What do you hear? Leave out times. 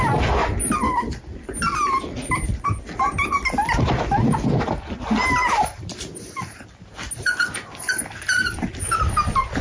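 Young puppies whimpering and squeaking in many short, high calls as they play together, over scuffling and rustling on bedding.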